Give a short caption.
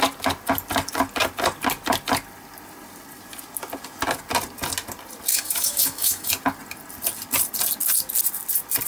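Toothbrush scrubbing a small diecast metal toy part: rapid back-and-forth strokes in several runs, with short pauses between.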